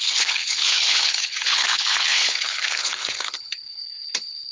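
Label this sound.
leaves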